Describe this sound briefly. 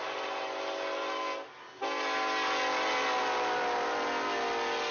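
Norfolk Southern EMD SD70ACe diesel locomotive sounding two long horn blasts.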